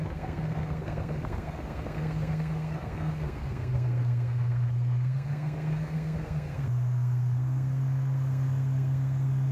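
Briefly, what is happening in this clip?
Mercury 80 Jet outboard, a 115 hp four-stroke with a water-jet drive, running the boat at planing speed over a rush of water and wind.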